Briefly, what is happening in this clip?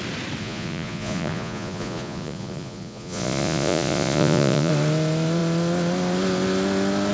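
Onboard sound of a Sports 2000 race car's four-cylinder engine under hard acceleration.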